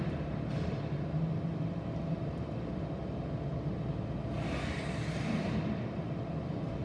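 A steady mechanical hum, with two swells of hissing noise lasting about a second each, one at the start and one about four seconds in.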